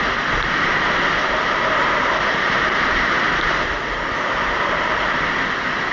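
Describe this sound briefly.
Skis sliding and scraping over packed snow during a fast downhill run, with wind buffeting the microphone.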